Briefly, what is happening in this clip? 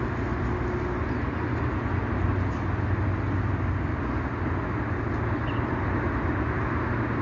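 Steady outdoor background rumble of distant traffic.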